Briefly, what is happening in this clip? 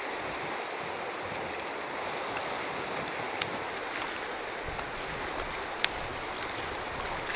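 Steady rush of a clear mountain river flowing, with uneven low wind rumble on the microphone.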